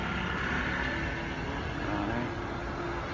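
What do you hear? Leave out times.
Steady low rumble of road traffic, with no single event standing out.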